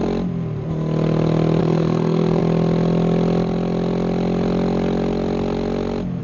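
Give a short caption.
2022 Honda CB500X motorcycle's 471 cc parallel-twin engine and exhaust running under way, its pitch slowly rising and falling.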